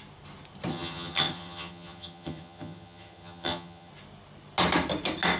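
Glazed ceramic teapot clinking against an aluminium stovetop coffee maker as it is handled and set down on top of it: a few light knocks, then a burst of louder clinks near the end.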